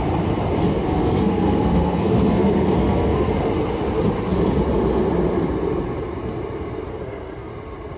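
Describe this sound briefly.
Northern electric multiple unit running along the platform and away, its wheels and running gear rumbling loudly.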